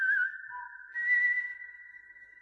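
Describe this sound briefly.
Unaccompanied high whistled notes with small slides between them, in three phrases that each start sharply and fade away.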